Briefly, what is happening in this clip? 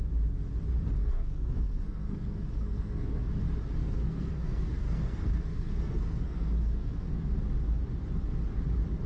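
Steady low rumble of a car's engine and tyres on a rain-wet road, heard inside the cabin.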